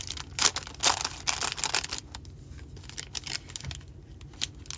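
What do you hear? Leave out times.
Clear plastic wrapper of a sealed Topps Tier One card pack crinkling and crackling as it is handled and opened and the cards are pulled out.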